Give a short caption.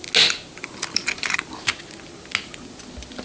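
3D-printed plastic parts of a foldable model truck being folded and pressed together by hand: irregular sharp clicks and snaps over light handling noise, with a few much louder snaps scattered through.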